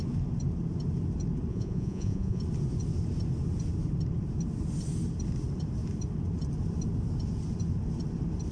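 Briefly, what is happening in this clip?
Car driving through a blizzard on a snow-covered road, heard from inside the cabin: a steady low rumble of engine, tyres and wind.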